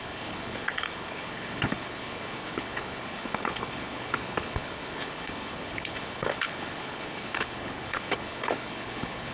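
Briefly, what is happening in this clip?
Scattered clicks and clinks of metal engine parts (pistons, wrist pins, connecting rods) being handled and set down on a metal workbench during piston-to-rod assembly, some with a short ring.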